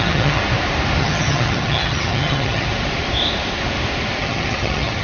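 Spring forest ambience: a steady rushing noise with faint short bird calls every second or two. It fades out abruptly at the very end.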